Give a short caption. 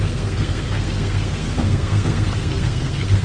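Hot oil bubbling and crackling steadily in an electric deep fryer as a cornstarch-coated crucian carp deep-fries in the wire basket, with a steady low hum underneath.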